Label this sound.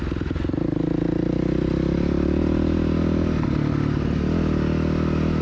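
dirt bike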